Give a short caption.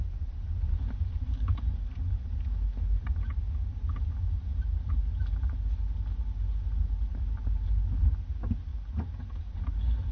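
1991 Isuzu Trooper driving slowly along a rough dirt two-track, heard from inside the cab: a steady low engine and drivetrain rumble with scattered knocks and clicks.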